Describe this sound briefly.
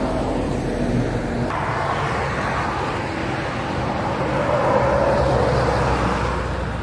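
Motorway traffic passing close by.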